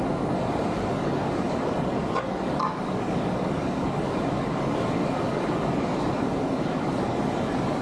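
Steady city street traffic noise from heavy rush-hour traffic, an even rumble and hiss of passing vehicles. Two brief clicks come about two and two and a half seconds in.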